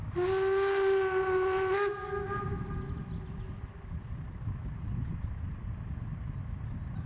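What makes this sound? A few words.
steam whistle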